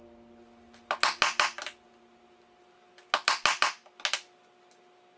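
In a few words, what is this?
stitching chisel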